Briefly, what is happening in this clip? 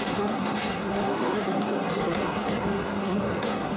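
A few light knocks and rustles from the plastic shell of an Ehang Ghost Drone 2.0 being handled and lifted out of its foam packaging, over a faint steady hum.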